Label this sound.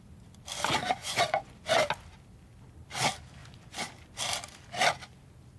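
tiger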